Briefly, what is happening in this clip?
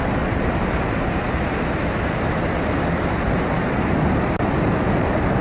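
Heavy seas breaking over a bulk carrier's deck and rail, with white water rushing across the deck, heard as a steady roar of surf mixed with wind on the microphone.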